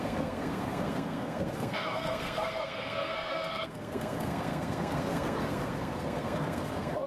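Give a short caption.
Steady engine and road noise inside the cab of a MAN tractor unit driving at speed.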